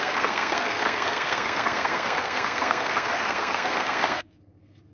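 Loud, steady rushing noise with no clear pitch that cuts off abruptly about four and a half seconds in.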